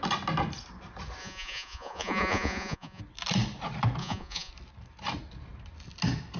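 A flat pry bar being worked behind painted wooden door casing to pry it loose: scraping and a series of sharp clicks and knocks, the loudest about three seconds in and again near the end.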